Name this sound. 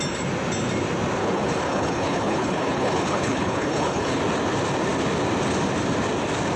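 freight train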